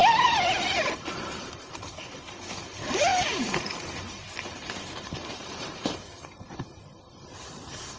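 Zipper on the inner tent's polyester door being pulled open: a longer rasping pull in the first second, a shorter one about three seconds in, then faint fabric handling.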